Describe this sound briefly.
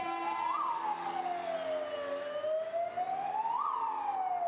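Scania heavy fire engine's siren wailing.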